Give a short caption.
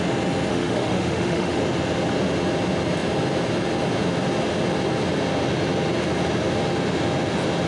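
Steady cabin noise of an Embraer E195 climbing after takeoff, heard from a window seat over the wing: its GE CF34-10E turbofans at climb power and the rush of airflow, a dense even noise with a few steady hums over it.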